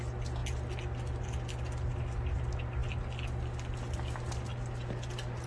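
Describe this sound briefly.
Several dogs moving about on asphalt and being handled, giving many scattered light clicks and rustles, over a steady low hum.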